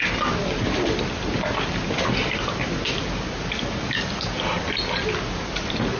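Fufu with pepper soup being eaten by hand: faint wet chewing and mouth smacks, with the soft squish of fingers working the fufu in the soup. Scattered short clicks throughout, a few louder than the rest.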